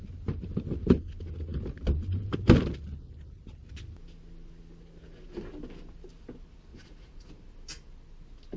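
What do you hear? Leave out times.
Hand-tool and trim work on a car's front bumper: scattered knocks, clicks and clatter of tools and plastic parts being handled.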